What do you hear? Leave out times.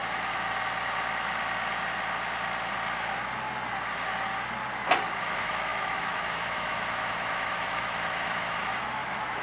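Link-Belt 4300 excavator's Cummins LTA10-C six-cylinder diesel running steadily with a steady whine as the boom and grapple move.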